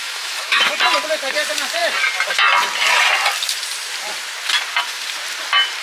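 Irregular crackling and rustling as rescuers push through tall grass and scrape and probe the muddy ground, in a few clusters, with faint voices behind.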